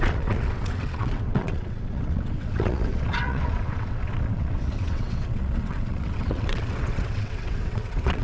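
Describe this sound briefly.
Steady wind rumble on the microphone of a camera carried on a mountain bike while riding, with scattered clicks and rattles from the bike over rough ground.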